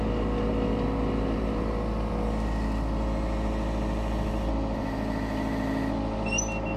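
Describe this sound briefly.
Skid steer engine running steadily under work.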